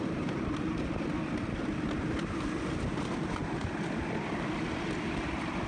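Miniature passenger train running along its track, heard from an open car: a steady rumble of wheels and running gear with a low hum, and faint scattered clicks.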